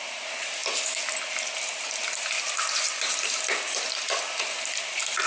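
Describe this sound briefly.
A wooden spoon stirring thick, mayonnaise-based tartar sauce in a glass bowl.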